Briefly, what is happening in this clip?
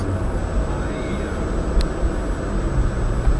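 Road and engine noise of a moving car heard from inside the cabin: a steady low rumble with scattered sharp clicks and knocks.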